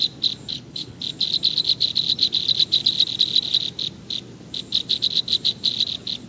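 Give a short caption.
Insects chirping steadily.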